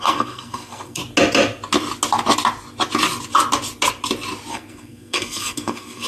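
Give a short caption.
Metal spoon scraping yogurt out of a plastic yogurt cup and knocking against the rim of a plastic blender beaker: a string of irregular scrapes and clicks.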